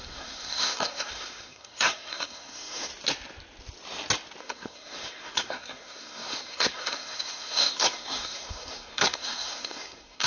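Steel shovel blade chopping down into root-laced turf and soil, one sharp strike roughly every second, about ten strikes in all.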